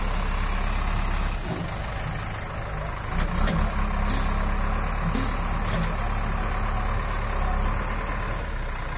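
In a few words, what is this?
backhoe engine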